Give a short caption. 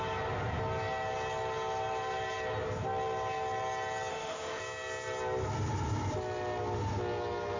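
CSX freight train's diesel locomotive horn sounding the grade-crossing warning.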